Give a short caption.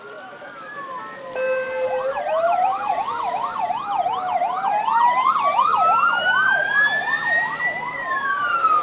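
Sirens of several emergency vehicles overlapping, slow rising-and-falling wails together with a fast yelp.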